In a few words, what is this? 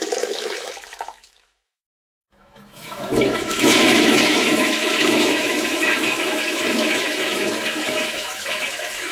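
toilet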